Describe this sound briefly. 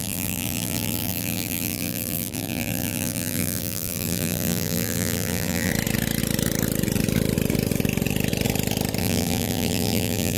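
Steady low rumbling noise, with water sloshing as gloved hands grope for prawns in shallow muddy water.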